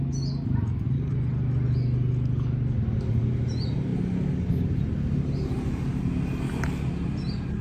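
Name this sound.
motor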